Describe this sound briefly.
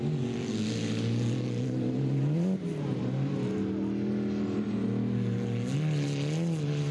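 Rally-prepared hatchback race cars racing on dirt, their engines revving hard. The pitch climbs and drops again and again as they shift gears and lift off.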